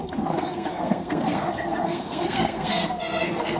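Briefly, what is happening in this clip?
A buffalo being milked by hand.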